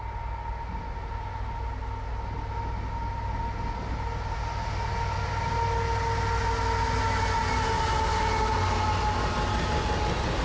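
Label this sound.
freight train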